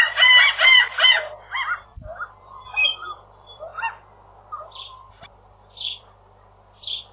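Gulls calling in a rapid run of high, harsh, pitched notes that fade out about one and a half seconds in, followed by a few scattered calls and a soft thump. Near the end come three short high chirps from a small bird, about one a second.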